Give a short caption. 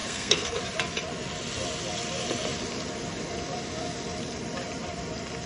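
Large steel pot of water boiling on a gas stove.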